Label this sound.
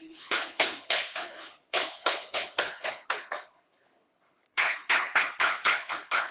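mallet hammering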